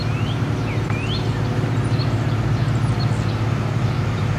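A bird calling in several short rising whistles over a steady low mechanical hum.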